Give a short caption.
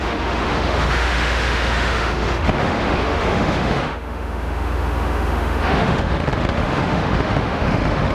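Heavy wind buffeting on the microphone over a paramotor's engine running in flight.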